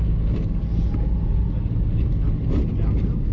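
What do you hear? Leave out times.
Car engine running and road rumble heard inside the cabin as the car moves off.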